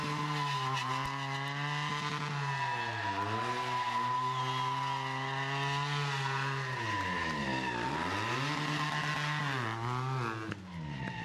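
Stunt motorcycle engine held at high revs, with the revs dropping briefly about three seconds in and dropping deeply then climbing again past the middle, over a steady tyre squeal from the spinning or sliding rear tyre.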